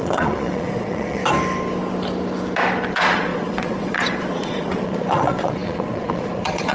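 Irregular sharp metallic clinks and knocks of engine parts and tools being handled while parts are fitted back onto a small engine, over a steady low hum.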